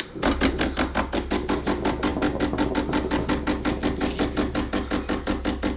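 The espresso pump of a De'Longhi Dedica Maestro Plus (EC950) switches on about half a second in and runs with a low hum and a rapid, even pulsing as the machine pulls a shot.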